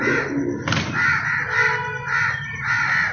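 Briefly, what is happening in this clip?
A low murmur of pigeons cooing.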